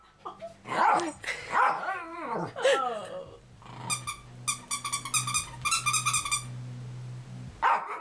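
American Eskimo dog howling in short, wavering cries, set off by the toy held above it. Midway comes a fast run of short high squeaks, and another brief cry follows near the end.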